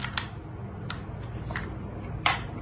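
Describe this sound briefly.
Irregular light clicks and taps, about ten.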